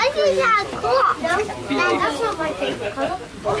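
Children's voices chattering and calling out, high and overlapping.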